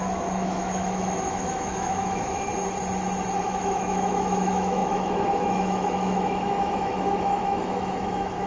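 Dhaka Metro Rail (MRT Line 6) train running at speed, heard inside the carriage: a steady running noise with several steady whining tones, growing a little louder around the middle.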